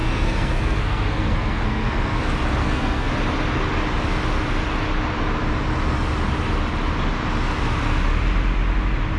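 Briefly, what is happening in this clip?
Car driving along city streets: steady road and tyre noise with a low rumble and a constant low hum.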